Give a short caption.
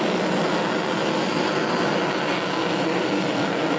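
Eurofighter Typhoon's twin EJ200 turbofan engines at full power with afterburners lit, a loud, steady jet noise as the fighter climbs overhead.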